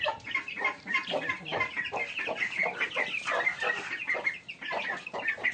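Chickens clucking, many short calls repeated quickly without a break.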